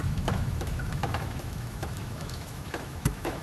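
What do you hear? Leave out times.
Light rain: scattered, irregular drops ticking near the microphone over a low rumble that slowly fades, with a few sharper ticks late on.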